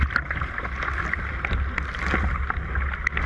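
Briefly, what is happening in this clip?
Surfski running through breaking surf: a steady rush of churning water and spray around the hull, with sharp splashes now and then and wind rumbling on the microphone.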